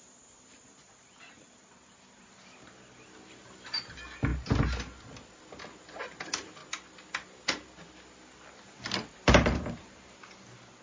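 A wooden door or cupboard being handled: two heavy thuds about five seconds apart, with several lighter clicks and knocks between them.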